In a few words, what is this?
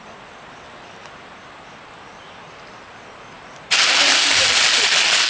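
frying bacon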